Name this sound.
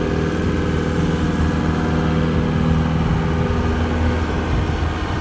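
tractor engine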